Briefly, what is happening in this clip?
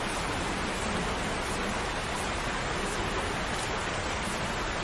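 Steady, unbroken rushing noise like heavy rain, loud and even throughout, played as a soothing sound for a colicky baby.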